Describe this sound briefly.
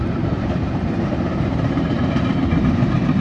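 Double-stack intermodal freight cars rolling past.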